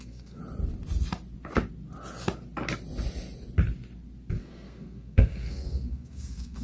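Baseball cards being handled and set down on a tabletop: soft, irregular taps and clicks with light rustling as the cards are sorted and slid into place.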